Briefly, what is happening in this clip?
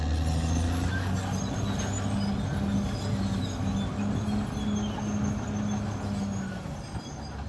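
Caterpillar D6R XL bulldozer's diesel engine running hard.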